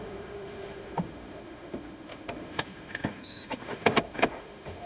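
Automatic car wash heard from inside the car as the wash cycle ends. The machine's running noise fades away, then scattered sharp clicks and taps follow, with a short high beep about three and a half seconds in.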